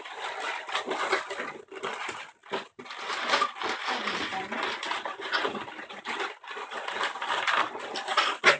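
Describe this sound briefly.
Inflated white latex 160 modelling balloons squeaking and rubbing against one another and against the hands as they are twisted together and pressed into shape. The sound comes and goes irregularly, with frequent short breaks.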